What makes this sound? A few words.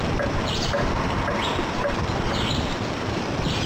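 background chirping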